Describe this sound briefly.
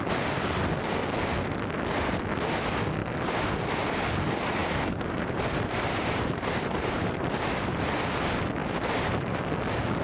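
Wind rushing over an Easy Glider Pro RC glider's onboard microphone, with the faint hum of its electric motor and propeller.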